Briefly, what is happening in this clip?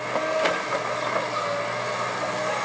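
Liebherr R 906 crawler excavator working soil: the diesel engine runs steadily with a high hydraulic whine, and a few knocks sound as the bucket works.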